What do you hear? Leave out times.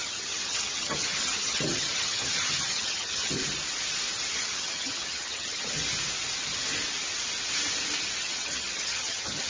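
Sliced leeks and shallots sizzling as they soften in a frying pan, stirred with a wooden spoon. The spoon knocks against the pan a few times.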